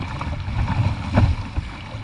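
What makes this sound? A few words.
wind and water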